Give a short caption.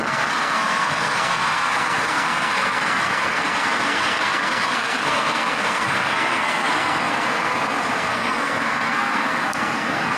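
Jet engine noise from a landing Boeing 777-200LR with GE90 engines as it touches down and rolls out along the runway.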